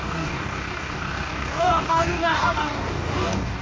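Kubota tractor's diesel engine running steadily. A person's voice cuts in briefly about two seconds in.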